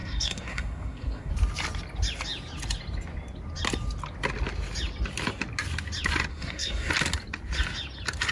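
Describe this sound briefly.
Light plastic clicks and knocks from handling a shampoo bottle and a hand-pump foam sprayer as its pump head is fitted.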